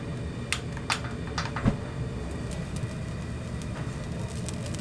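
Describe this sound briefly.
Steady restaurant background rumble with sharp clinks of metal utensils and dishes.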